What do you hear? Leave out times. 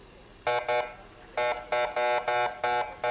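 Vehicle horn honked in short beeps.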